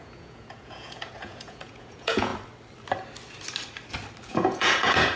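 Tape being picked and pulled off a small taped-shut decorative box and the box handled and opened: a few short scraping, rustling handling noises, a brief one about two seconds in and the loudest cluster near the end.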